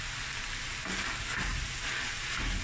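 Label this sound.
stirring pan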